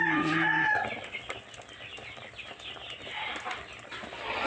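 A rooster crowing, the crow ending about a second in; after that only faint background sound.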